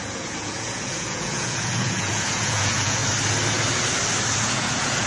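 Street traffic noise on a wet road: a steady tyre hiss that swells a little around the middle.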